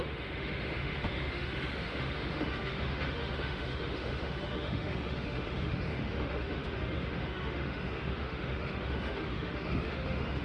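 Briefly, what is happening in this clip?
Heavy vehicle's diesel engine running steadily.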